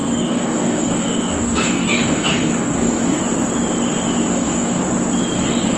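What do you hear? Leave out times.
Steady high-pitched drone of an insect chorus in late-summer woods.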